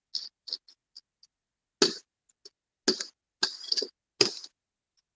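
A hand brayer worked through wet paint on a tabletop, giving short, irregular sticky crackles and taps. These start as faint ticks and grow louder from about one and a half seconds in.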